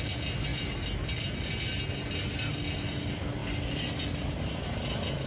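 Pedal cycle rickshaw rolling along, its chain and freewheel rattling and clicking over steady low road noise.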